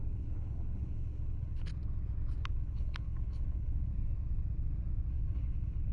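Cadillac's engine idling, heard from inside the cabin as a steady low rumble, with a few short clicks between about two and three and a half seconds in.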